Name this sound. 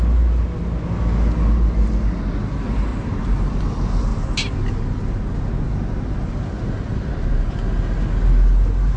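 cat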